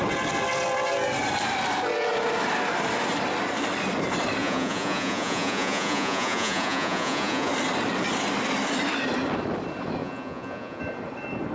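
BNSF freight locomotive's horn blowing as it passes, its pitch dropping about one and a half seconds in, followed by the loud noise of an intermodal container train rolling by, its wheels clattering over the rails. The train noise falls away about nine seconds in.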